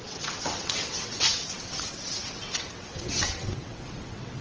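Soft, scattered taps, clicks and rustles of hands fitting a metal bar-end plug into the end of a bicycle's bar-taped drop handlebar. A faint low hum comes in near the end.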